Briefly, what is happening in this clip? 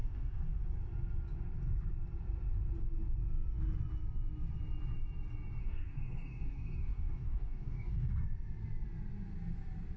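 Solaris Urbino 12 Hydrogen fuel-cell electric bus running, with a heavy low rumble and an electric drive whine that holds steady.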